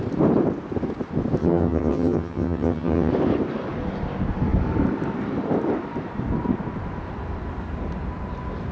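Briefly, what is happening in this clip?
Wind buffeting the microphone.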